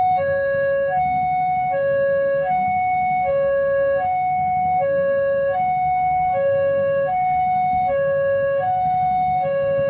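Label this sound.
level crossing alarm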